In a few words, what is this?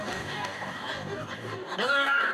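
voice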